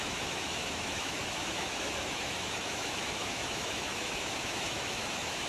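Floodwater rushing across a road, a steady, even hiss with no breaks.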